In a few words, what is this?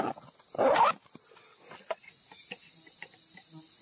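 insects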